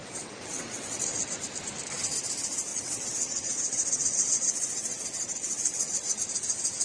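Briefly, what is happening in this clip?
Insects chirping.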